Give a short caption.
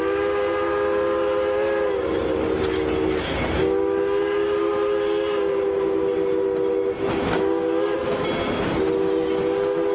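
A narrow-gauge train rumbling past with wheel clatter while the locomotive sounds a chime whistle.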